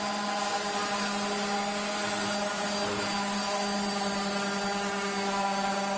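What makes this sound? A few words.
orbital sander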